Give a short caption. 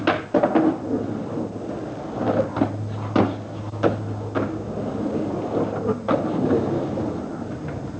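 Skateboard riding a drained concrete pool: wheels rolling over the concrete, with repeated sharp clacks and knocks from the board and trucks.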